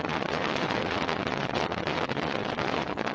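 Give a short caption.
Steady loud rush of wind and road noise from a car moving at highway speed, with wind buffeting the microphone.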